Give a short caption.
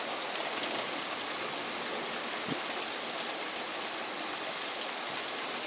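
Steady rain falling in a thunderstorm, an even hiss with no thunder clap.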